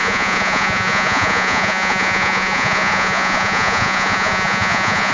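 Diesel engine of an Airman 655PDS portable screw air compressor running steadily on its test run after an airend service, a loud, even drone.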